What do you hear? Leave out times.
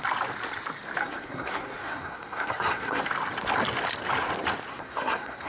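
Water splashing and slapping against the hull of a surfski moving through chop, with irregular sharp splashes from the paddle blades.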